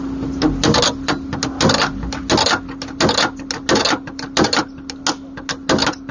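A brass-headed hand tool on a steel bar working the dented sheet metal at the bottom edge of a car door, giving quick metallic strokes from about half a second in, roughly three a second and often in pairs, over a steady low hum.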